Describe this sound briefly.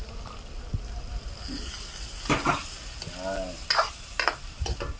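Chicken and button mushrooms sizzling in a hot wok as water is added to the pan, with a metal ladle scraping and clinking against the wok as it stirs.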